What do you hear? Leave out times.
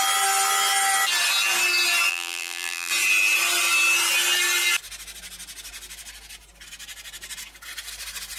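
Handheld rotary tool running at a high steady whine while its small sanding bit grinds into wood.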